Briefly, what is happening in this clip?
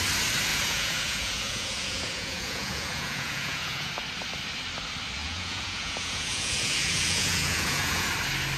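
Road traffic: cars passing one after another, each a swell of tyre and engine noise that rises and fades.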